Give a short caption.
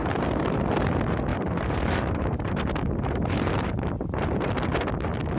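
Strong wind blowing across the microphone.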